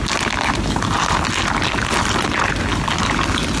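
Plastic zip-top bag crinkling irregularly as hands squeeze and knead a flour, salt and water paste inside it.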